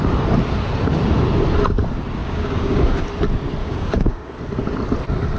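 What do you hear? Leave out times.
Pro scooter rolling along with a steady low rumble of wheels and rushing air.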